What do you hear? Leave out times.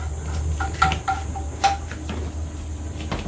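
A metal spoon clinking, tapping and scraping against a small frying pan while stirring and ladling a sauce, in scattered knocks with a steady low hum beneath.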